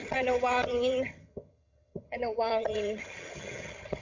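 Drawn-out vocal exclamations ("Oh") broken by a few sharp clicks, then a steady wash of surf on the shore for about the last second.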